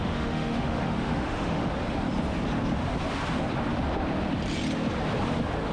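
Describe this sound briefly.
Steady wind noise on the microphone over water rushing and splashing past a racing sailboat's hull in a strong breeze.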